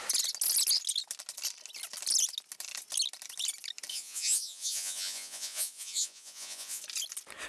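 A dense run of small, sticky, crackling clicks, high in pitch with almost no low end: soft, wet pizza dough being kneaded, squeezed and pulled apart by hand.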